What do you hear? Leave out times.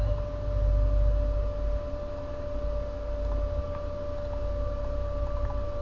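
Steady electrical hum with a low rumble and hiss from the recording setup, broken by a few faint clicks of a computer mouse.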